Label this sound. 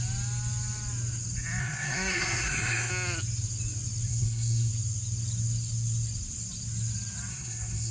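sheep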